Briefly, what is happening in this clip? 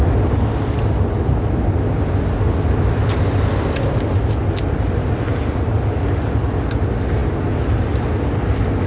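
Car engine and road noise heard from inside the cabin while driving.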